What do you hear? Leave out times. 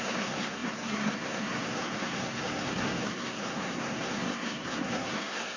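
Homemade rail draisine running along overgrown track: a small engine and the wheels on the rails, with bushes brushing against the vehicle.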